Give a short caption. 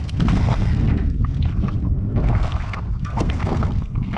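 Wind rumbling on the microphone over water splashing and sloshing around a kayak, with many short sharp splashes and clicks.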